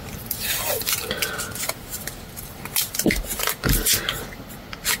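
Decorative paper tape being torn from the roll and pressed onto a paper cash envelope: a faint peeling hiss in the first second, then a few light crackles and taps around three to four seconds in.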